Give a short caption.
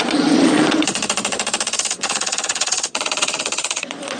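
A metal blade knocking on round wooden slices as they are fixed on as roof shingles: irregular sharp knocks.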